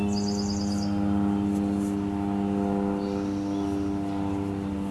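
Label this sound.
drone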